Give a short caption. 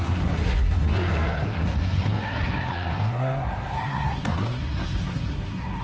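A car engine revving hard with tyres squealing as the car speeds away.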